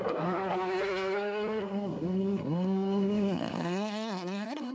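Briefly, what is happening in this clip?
Ford Puma Rally1 car's turbocharged four-cylinder engine revving hard, the pitch rising and dropping repeatedly through gear changes and lifts on a gravel stage.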